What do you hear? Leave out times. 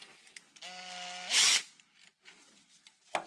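Hand tools and engine parts clicking, knocking and scraping in irregular bursts during spark plug and coil pack work.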